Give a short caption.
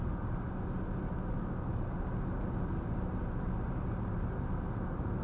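Steady road and tyre noise with a low engine hum, heard inside the cabin of a car cruising on a highway.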